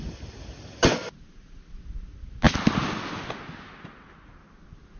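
A scoped bolt-action rifle fires once, a sharp crack about a second in. About a second and a half later a second loud crack follows, dying away in a long rolling echo.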